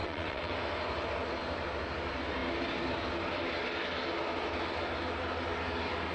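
Airbus A380's Engine Alliance GP7200 jet engines at taxi power: a steady rushing jet noise over a low hum, swelling slightly about three and a half seconds in.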